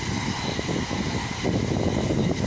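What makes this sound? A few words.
wind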